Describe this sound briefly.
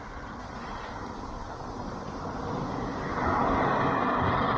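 A car passes.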